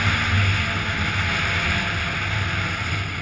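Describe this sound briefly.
Polaris snowmobile engine running as the sled travels along the trail.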